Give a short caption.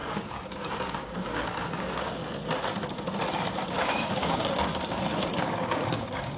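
Hard plastic wheels of a child's ride-on toy rolling and rattling over rough concrete. It is a continuous clattering rumble with many small clicks, growing louder as the toy nears.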